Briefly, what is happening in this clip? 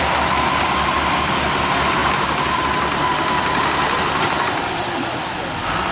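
A heavy vehicle engine running steadily and loudly, with a faint whine that wavers in pitch.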